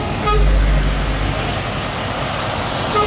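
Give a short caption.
Lorries driving past with their diesel engines running, sounding air horns in strings of short toots and longer blasts.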